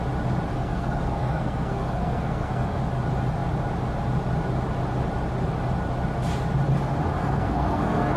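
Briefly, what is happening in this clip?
New Flyer Xcelsior XD40 diesel transit bus heard from inside the cabin, its engine and ventilation running at a steady hum with several steady tones while it stands.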